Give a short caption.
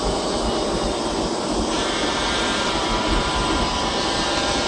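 DJI Phantom quadcopter's motors and propellers whining steadily in flight, a dense hum of many overlapping tones.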